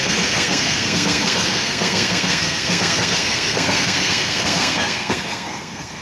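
Indian Railways freight train's wagons passing at speed close by, their wheels clattering over the rails. The noise eases off near the end as the brake van at the tail goes by and the train draws away.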